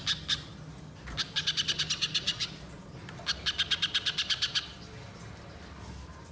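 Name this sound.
spiderhunter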